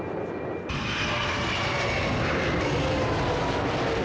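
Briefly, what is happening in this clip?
Sukhoi Su-35S fighter's twin turbofan jet engines, loud as the jet rolls past along the runway.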